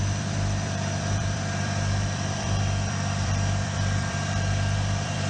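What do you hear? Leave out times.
Kubota BX-series compact tractor's three-cylinder diesel engine running at a steady low speed as the tractor drives across grass.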